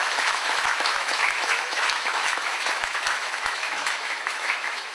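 A large audience applauding: dense, steady clapping that begins to thin out near the end.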